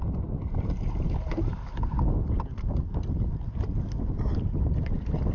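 Wind buffeting the microphone over water slapping and splashing against the side of a fishing boat, a steady low rumble with a few light clicks and knocks.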